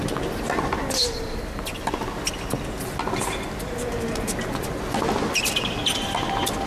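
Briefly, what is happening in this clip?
Tennis rally on a hard court.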